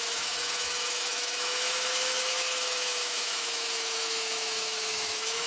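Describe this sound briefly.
Angle grinder running while a short Allen bolt, spun in a cordless drill, is ground against its disc to cut it shorter, with a steady motor whine over a bright grinding hiss.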